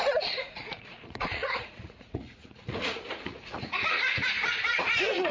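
Children laughing loudly, the laughter growing denser and higher-pitched in the last couple of seconds, with scattered thumps and knocks in the first half.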